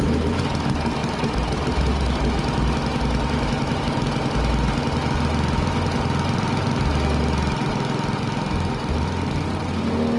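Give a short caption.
Tecumseh TVS90 single-cylinder four-stroke lawn mower engine running steadily on the mower deck with no blade fitted.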